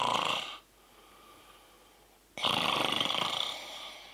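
A man snoring in his sleep: two long snores, the second starting about two and a half seconds in.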